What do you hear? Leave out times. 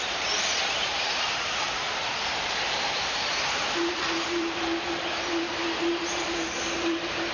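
Electric RC truggies racing on an indoor dirt track: a steady wash of motor and tyre noise echoing around the arena.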